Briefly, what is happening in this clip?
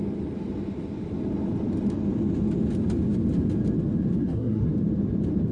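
Cabin noise of a Boeing 737-800 with its CFM56-7B jet engines running while taxiing, a steady low rumble.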